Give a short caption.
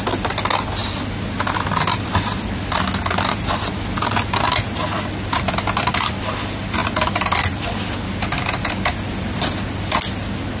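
Watercolour paper being handled and slid over a picture frame's backing board.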